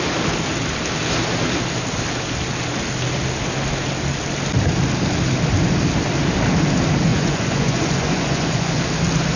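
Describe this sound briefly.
Heavy downpour hitting standing floodwater, a dense, steady hiss of rain.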